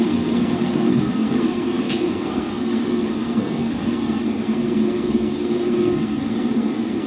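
Large-format flex printer running in a print shop, giving a steady mechanical hum.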